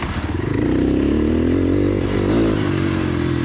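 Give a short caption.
GPX FSE250E dual-sport motorcycle's four-stroke engine running under way on a trail, the revs rising and easing off a couple of times with the throttle.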